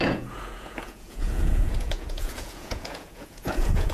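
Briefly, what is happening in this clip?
Hands handling packing foam and cardboard, rustling and scraping in several short bouts as parts are lifted out of the box.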